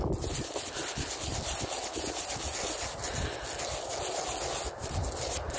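Toothbrush bristles scrubbing caked soil off a small dug-up weight: a faint, steady scratchy rubbing, with a brief louder handling noise right at the start.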